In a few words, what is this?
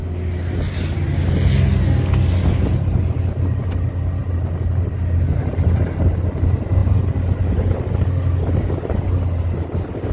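vehicle engine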